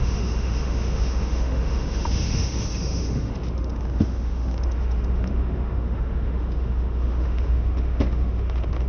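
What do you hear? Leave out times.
Steady low outdoor rumble.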